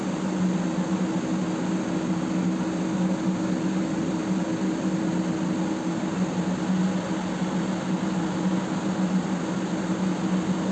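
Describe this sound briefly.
Steady machinery hum in a ship's engine room, a constant low drone with no rise or fall.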